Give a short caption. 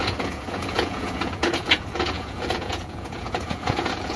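Plastic bag crinkling and rustling as it is handled, with small clicks and knocks of things being moved.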